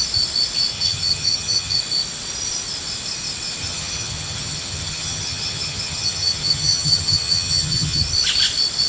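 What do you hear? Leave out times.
A chorus of insects: steady high-pitched buzzing.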